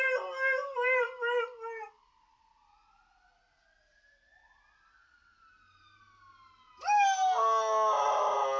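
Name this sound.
dog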